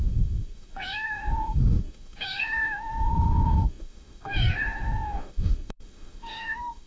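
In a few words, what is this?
cat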